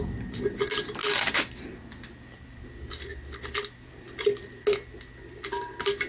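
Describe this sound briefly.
Tape and sublimation paper being peeled and pulled off a heat-pressed tumbler by hand: faint, irregular crackles and ticks.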